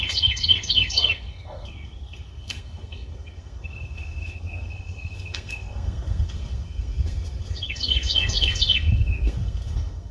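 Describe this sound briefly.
A songbird singing.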